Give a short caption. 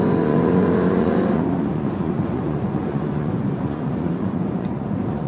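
The Jeep Grand Cherokee Trackhawk's supercharged 6.2-litre Hemi V8, heard from inside the cabin, accelerating hard to pass.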